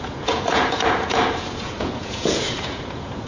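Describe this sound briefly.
Hand tools clinking and knocking on metal as the oil drain plugs are removed from a Yamaha YFZ450R's engine.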